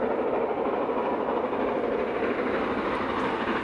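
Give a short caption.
GWR Castle Class 4-6-0 steam locomotive 5043 working hard up Hatton Bank with a passenger train, its exhaust steady and drawing closer.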